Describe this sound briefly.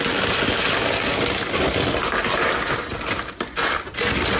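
Aluminium foil and plastic wrapping crinkling and rustling as wrapped food is handled and pushed into an insulated lunch bag.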